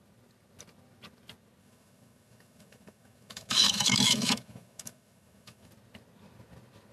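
Thick freezer frost being scraped loose: one loud, crunchy scrape of about a second, about three and a half seconds in, with a few faint clicks and crackles of frost before and after.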